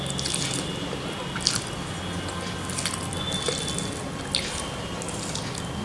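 A person chewing a mouthful of rice and vegetables with wet mouth sounds, punctuated by several sharp wet clicks and smacks about a second apart.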